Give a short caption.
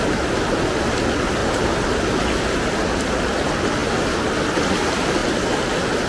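The Gallatin River's current flowing, a steady wash of moving water with no break.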